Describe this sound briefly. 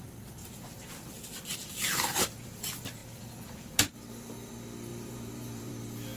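Scattered light knocks and two brushing swipes from handling work at a plastic cutting board, over steady room noise.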